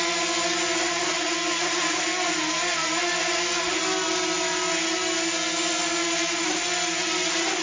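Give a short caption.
DJI Mavic Mini quadcopter hovering in place, its propellers giving a steady whirring whine whose pitch wavers slightly as it holds position.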